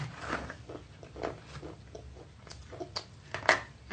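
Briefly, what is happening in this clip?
Slate pencils bitten and chewed close to the microphone.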